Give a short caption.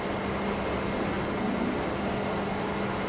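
Injection moulding machine running, a steady machine hum with a constant low tone.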